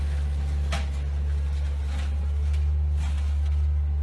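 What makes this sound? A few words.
flail mower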